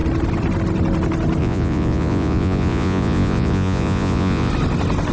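Military helicopter flying, a steady loud chop of rotor blades over a low engine rumble.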